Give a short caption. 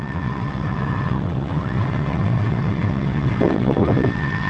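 Wind and rushing sea around a small sailboat sailing in strong wind and big beam seas.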